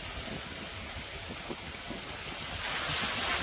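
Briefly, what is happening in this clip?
Wind buffeting the microphone in a steady low rumble.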